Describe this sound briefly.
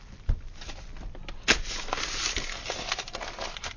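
A paper notice being pulled off a door and crumpled.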